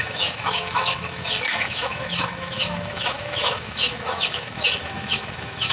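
A single sharp snip of a hand pruning tool about one and a half seconds in. Around it are faint repeated short chirps and a steady faint high tone.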